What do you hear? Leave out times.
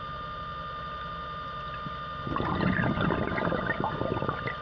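Underwater sound of scuba divers.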